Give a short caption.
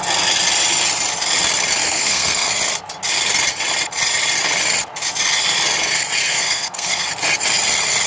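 A hand-held tool working a spinning sono wood blank on a wood lathe.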